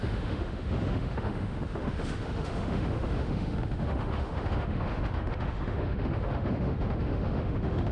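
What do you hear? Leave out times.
Heavy wind buffeting the microphone of a camera riding on a racing bicycle at speed, a steady loud rushing.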